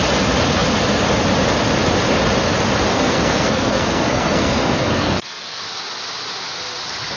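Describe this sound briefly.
Water overflowing a concrete dam spillway into churning white water, a loud steady rush.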